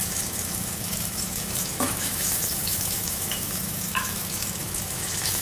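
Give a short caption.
Batter-coated shrimp frying in a skillet of hot oil: a steady sizzle with scattered small crackles, and a couple of sharp clicks.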